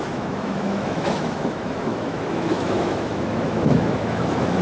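Surf breaking with wind buffeting the microphone, while a boat engine drones faintly at times underneath. A single short thump comes a little before four seconds in.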